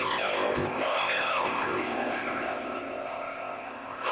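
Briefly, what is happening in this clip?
An M270 MLRS tracked rocket launcher running steadily.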